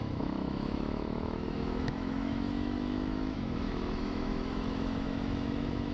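Yamaha YZ450FX dirt bike's single-cylinder four-stroke engine accelerating under load. Its pitch climbs steadily, drops back briefly about half a second in and again about three and a half seconds in as it shifts up, then climbs again.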